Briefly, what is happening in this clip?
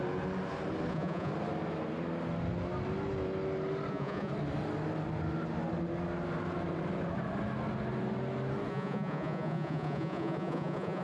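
A pack of Lightning Rods race cars lapping together, several engines revving over and over, their pitch climbing each time they accelerate, with a couple of brief tyre squeals.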